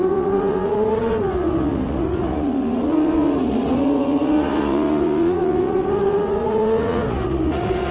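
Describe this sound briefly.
600cc micro sprint's motorcycle engine at racing speed, revving hard.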